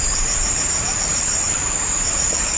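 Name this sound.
insects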